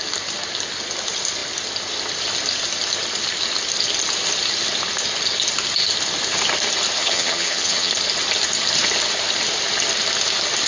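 Spring rolls sizzling and crackling in a wok of oil at medium frying heat, about 160 to 180 °C. The sizzle grows a little louder as more rolls are lowered into the oil.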